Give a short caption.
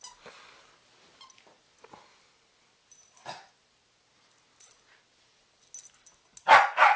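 Rat terriers at play.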